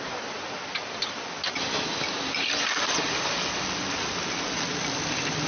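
Steady high-pitched buzz of insects, which grows louder about one and a half seconds in. A few sharp clicks and a brief rush about two and a half seconds in sound over it.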